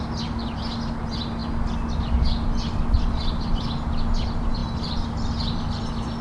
McCollister Blvd, Iowa City, IA, USA - Terry Trueblood entrance
This recording was taken at the entrance to the trail at the Terry Trueblood Recreation Area in Iowa City on a rather gloomy day. The majority of what you hear at this point on the trail will be birds as well as some traffic on the nearby road. This was recorded with a Tascam DR-100MKIII.